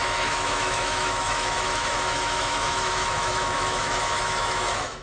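Horizontal metal-cutting bandsaw running and cutting through a metal bar: a steady motor-and-blade noise with a constant whine. The noise stops suddenly near the end.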